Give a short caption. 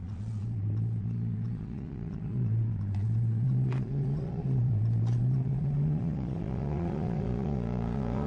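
Dodge Scat Pack's 6.4-litre HEMI V8 on the move.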